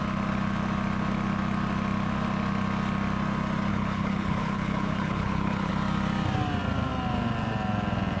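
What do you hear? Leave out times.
Grass chopper driven by a 7 hp gasoline engine, running steadily.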